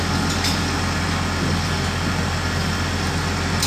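Diesel engine of an XCMG 100-ton truck crane running steadily during a lift, a constant low hum, with a couple of short ticks near the start and the end.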